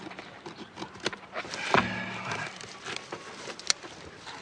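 Newspaper rustling and crackling in short bursts as it is folded and shaped into a paper hat, with one louder, briefly pitched sound about one and a half seconds in.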